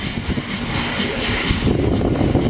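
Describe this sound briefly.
Steam locomotive moving slowly, running tender first.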